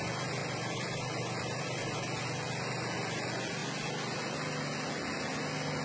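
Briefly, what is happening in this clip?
Mini rice milling machine running steadily while milling paddy into white rice, a loud, even mechanical hum.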